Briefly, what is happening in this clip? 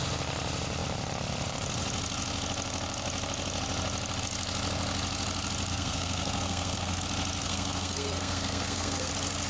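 F4U Corsair's Pratt & Whitney R-2800 radial engine idling steadily on the ground, a low, even running note with no rise or fall.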